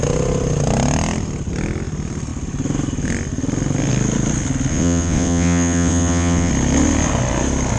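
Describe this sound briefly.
Dirt bike engine close to the microphone, its revs rising and falling as the throttle opens and closes.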